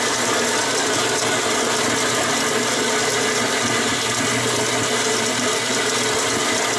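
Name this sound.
coffee grinder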